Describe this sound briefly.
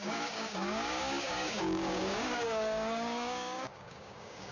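Rally cars at full speed on a tarmac stage, engines revving hard and rising and falling in pitch through gear changes and lifts off the throttle. Several separate passes by different cars, each breaking off suddenly, with a quieter stretch late on.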